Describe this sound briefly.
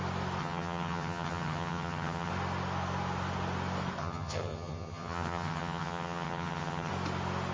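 Vibratory bowl feeders of a scoop feeding machine running with a steady low electric hum.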